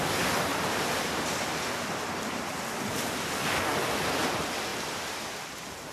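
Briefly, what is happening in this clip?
Loud rushing noise of surging water, swelling and easing like waves, as a swimming pool's water is thrown about by an earthquake.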